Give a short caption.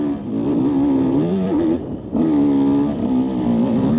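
KTM 150 SX two-stroke dirt bike engine revved hard through the gears, its pitch repeatedly climbing and dropping as the rider shifts and rolls the throttle on and off over rough ground.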